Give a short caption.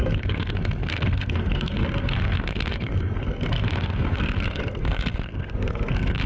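Bicycle riding heard from a handlebar-mounted camera: steady wind buffeting on the microphone and tyres rolling.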